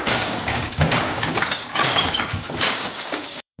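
Things being smashed, with glass breaking: a run of loud crashes about once a second that cuts off suddenly just before the end.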